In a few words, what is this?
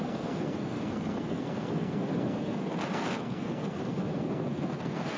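wind noise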